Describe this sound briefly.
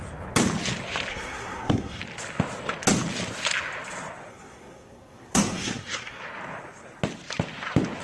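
Gunfire: about ten separate shots at uneven intervals, each trailing off in a rumbling echo.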